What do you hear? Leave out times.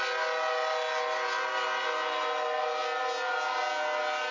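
Union Pacific lead locomotive's multi-tone air horn sounding in long, loud held blasts as the train approaches and passes.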